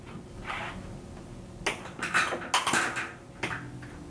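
Hollow knocks and clatter of a long PVC pipe being picked up and handled, with a cluster of several sharp knocks starting about two seconds in.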